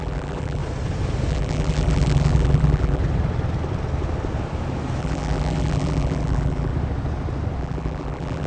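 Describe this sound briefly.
Vehicles passing close by on a road.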